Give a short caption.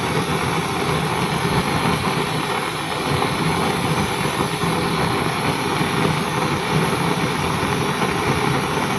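Gas cartridge blowtorch burning with a steady hiss of gas and flame, heating a screw held in pliers in its flame.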